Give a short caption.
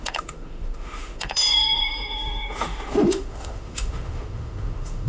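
A dull thump.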